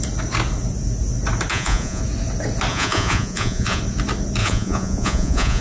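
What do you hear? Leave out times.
Scattered light clicks and taps of a hand tool and metal parts while the carbon-fibre exhaust silencer is fastened to its hanger bracket on a sport motorcycle, over a faint low hum.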